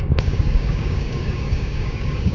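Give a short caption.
Car cabin road noise at highway speed.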